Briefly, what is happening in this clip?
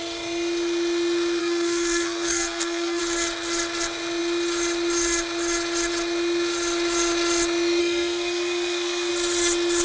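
Flexible-shaft rotary tool with a 1 mm burr running at a steady pitch while it engraves cross-hatching into wet antler.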